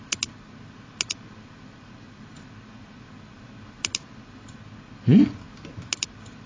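Computer mouse clicks: four quick double ticks, each a button press and release, spread unevenly, with a couple of fainter ticks between them. A brief low rising sound about five seconds in is the loudest moment.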